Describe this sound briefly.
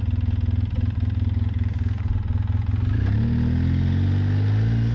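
Quad bike (ATV) engine running under way at steady throttle.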